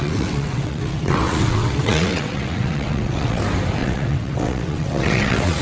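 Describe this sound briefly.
Dirt bike engines running hard on an arenacross track, revving up and down again and again.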